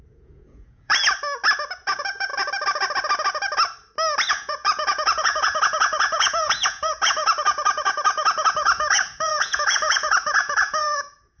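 Teal plastic toy horn sounded over and over in long runs of rapid, high-pitched squeaks, with short breaks, then two brief squeaks near the end.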